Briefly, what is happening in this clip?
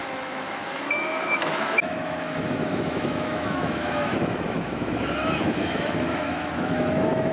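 Diesel engines of heavy snow-clearing machines (a backhoe loader, a wheel loader and a plough truck) running under load as they push snow. The sound changes abruptly several times, and a reversing beep sounds briefly a couple of times.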